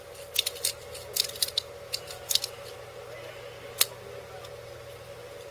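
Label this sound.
plastic toy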